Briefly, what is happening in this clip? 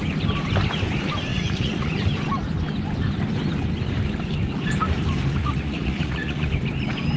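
Geese honking: many short calls scattered throughout, over a steady low rumble.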